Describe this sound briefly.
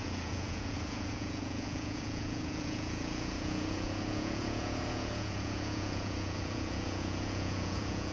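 ATV engine running steadily at a cruising pace, its note rising and falling only slightly, with road and wind noise.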